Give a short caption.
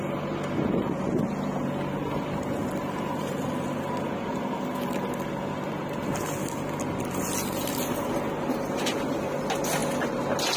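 JCB 4DX backhoe loader's diesel engine running steadily under load as the backhoe digs and swings.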